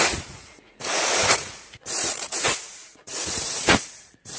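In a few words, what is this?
power tools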